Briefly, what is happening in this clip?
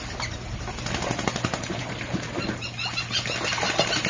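Ducks bathing, beating their wings on the water and splashing in rapid bursts.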